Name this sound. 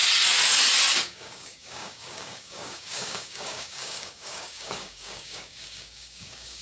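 steam iron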